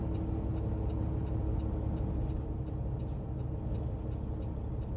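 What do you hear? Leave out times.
Diesel engine of a long-nose semi truck pulling a loaded flatbed, running down the road with road rumble, heard from inside the cab.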